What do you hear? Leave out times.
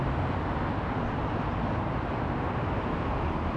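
Steady, loud traffic noise from a busy multi-lane highway close by, a constant wash of tyres and engines with a low engine hum underneath.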